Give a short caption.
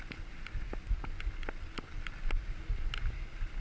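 Mountain bike ridden fast over a packed-dirt forest trail: a steady rumble of tyres and wind buffeting the microphone, with frequent short rattling clicks from the bike jolting over bumps.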